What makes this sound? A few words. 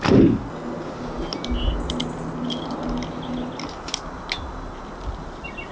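car door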